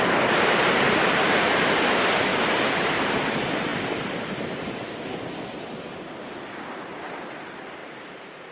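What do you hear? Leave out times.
Baltic Sea surf washing onto the shore, mixed with wind on the microphone.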